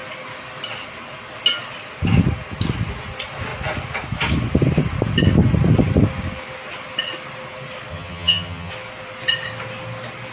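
Metal fork and spoon clinking and scraping on a ceramic plate of rice, a few sharp clinks spread through. In the middle comes a stretch of low, muffled thuds lasting about four seconds, the loudest part. A faint steady hum runs underneath.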